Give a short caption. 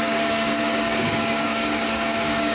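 Small yellow plastic DC gear motor running with a steady whine, driven through the rain sensor's relay circuit.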